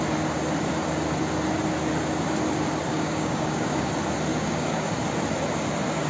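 Steady rushing roar of a muddy flash-flood torrent pouring along a street.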